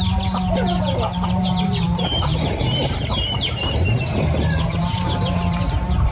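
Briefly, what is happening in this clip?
Chickens clucking repeatedly in the background, with scattered sharp crackles and pops from a small twig-and-straw fire burning under a metal grill.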